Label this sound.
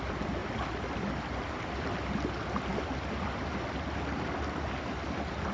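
stream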